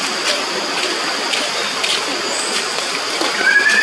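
A macaque gives a thin, high-pitched rising squeal near the end, over a steady background hiss with a few faint clicks.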